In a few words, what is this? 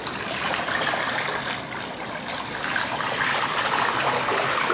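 water churning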